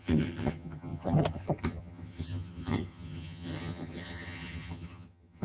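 Makeup items and a plastic compact being handled over a cosmetics bag: a quick run of knocks and clicks about a second in, then rustling, and one more click near the end.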